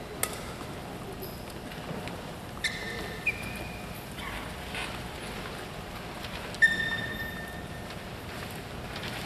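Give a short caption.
Badminton rally in a sports hall.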